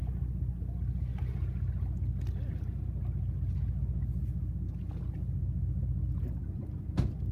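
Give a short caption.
Tour boat's engine running with a steady low hum, with passengers' voices chattering over it.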